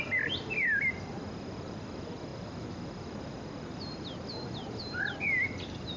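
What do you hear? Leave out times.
Great tit calling.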